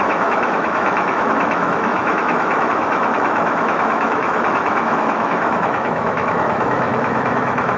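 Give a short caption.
Diesel engine of a concrete mixer running steadily with a fast, even chug.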